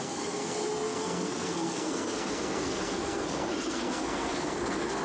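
Melbourne Z1-class tram rolling past, its steel wheels clattering over the rails. About three and a half seconds in there is a cluster of clicks and a deeper rumble as a car passes close by.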